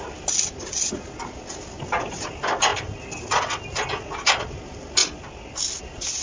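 Footsteps on the steel treads of a spiral staircase, with irregular clunks and scrapes.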